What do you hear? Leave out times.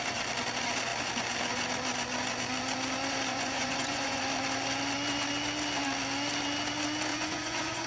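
Secura SCG-903B electric burr coffee grinder running at its finest setting with the bean hopper nearly empty: a steady motor-and-grinding noise with a tone that climbs slowly in pitch.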